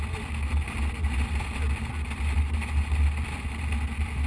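Motorcycle riding along at steady speed: a low, even engine drone with road noise.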